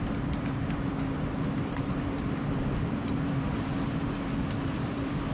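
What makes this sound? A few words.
bird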